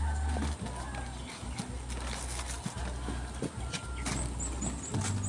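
Mangoes being picked up and set down on a bamboo slat bench: scattered light knocks and taps of fruit on wood, over a low rumble that comes and goes.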